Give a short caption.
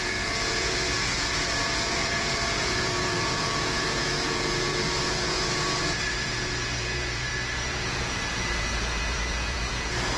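Loud, steady machinery noise of a cruise ship's engine room.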